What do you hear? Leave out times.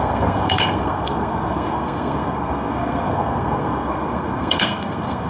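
Wooden kendama ball clacking against the wooden ken.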